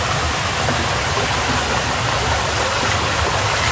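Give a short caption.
A steady, high-pitched insect chorus.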